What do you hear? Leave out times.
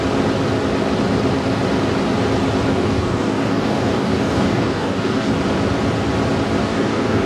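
Light aircraft in flight: the engine drones steadily under heavy wind rush on the microphone.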